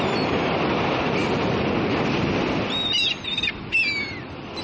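Steady rush of wind and water for about three seconds, then several short bird calls, one sliding downward about four seconds in.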